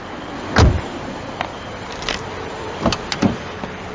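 A man handling an open car door and climbing into a car: a loud dull thump about a second in, then a few sharp clicks and knocks near the end.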